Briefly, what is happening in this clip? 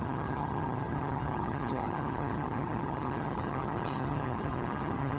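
Inside an Odakyu 2000 series electric commuter train accelerating.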